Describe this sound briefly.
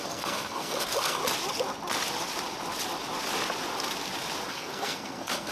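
A hooked sickle blade slashing through sunflower stalks.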